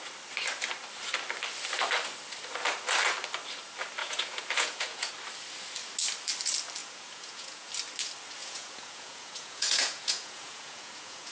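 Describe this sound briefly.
Small game dice clicking against each other in a hand and being set down on cards on a wooden table: light, irregular clicks.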